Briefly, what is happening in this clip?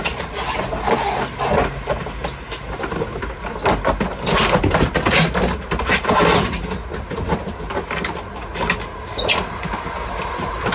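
Handling noise: irregular clicks, knocks and rustling as things are moved about.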